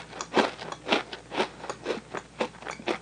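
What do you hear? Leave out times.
Close-miked mouth sounds of eating: soft, faint chewing of toasted marshmallow off a spoon.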